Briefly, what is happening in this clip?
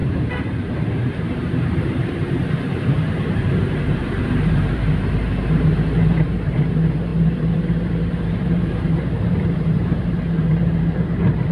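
Engine and road noise heard from inside a moving vehicle in city traffic, a steady engine drone under a rushing haze.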